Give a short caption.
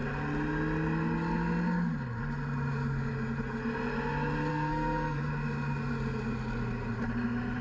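Motorcycle engine running under way, its pitch rising and falling steadily with the throttle through a series of bends.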